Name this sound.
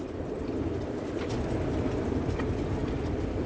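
wind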